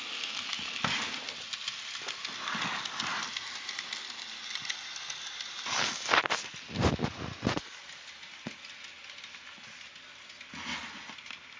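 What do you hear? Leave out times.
Bachmann N-scale model train running on its track.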